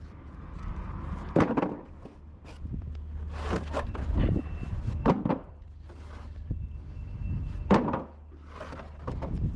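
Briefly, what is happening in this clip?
Empty wooden pallets being pulled off a stack and dropped onto paving.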